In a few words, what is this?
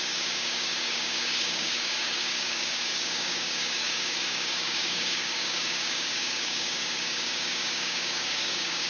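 cleaning machine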